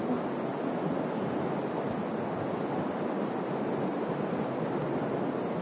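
Steady rush of flowing river water: the Virgin River running through the Narrows.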